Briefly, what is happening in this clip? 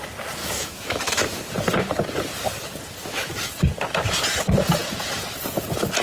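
Paperback book being handled and its pages turned, with paper rustling and several knocks as the book is moved.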